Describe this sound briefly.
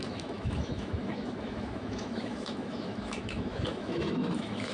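Mouth-close eating sounds of two people chewing and biting fried puri with chicken curry, with scattered soft clicks and squishes as fingers tear the bread and pick food off the plate.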